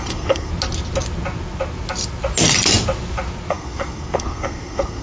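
A brief scraping, handling sound a little past the middle as a piece of tool steel is tried into a freshly cut key slot in a steel block, over a faint steady ticking of about three ticks a second.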